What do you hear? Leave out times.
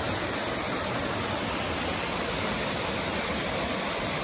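Small creek waterfall cascading over boulders and fallen logs: a steady rush of falling water.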